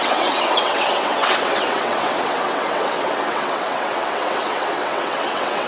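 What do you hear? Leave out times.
Steady insect chorus holding several constant high-pitched tones over a continuous wash of background noise.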